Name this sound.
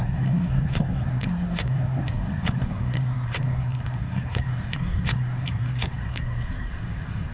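crackle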